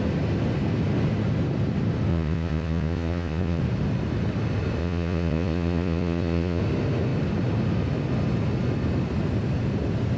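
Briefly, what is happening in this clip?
Triumph Explorer 1200 motorcycle riding at steady speed: a loud, even rush of wind over the microphone, with the engine's note underneath shifting slightly in pitch.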